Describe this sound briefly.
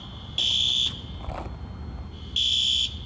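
Building fire alarm sounding the temporal-three evacuation pattern: three short, high-pitched beeps, a pause.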